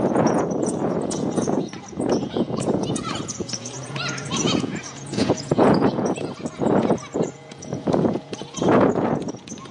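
People's voices calling out and shouting in irregular bursts.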